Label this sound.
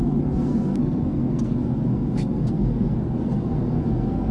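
snow plow truck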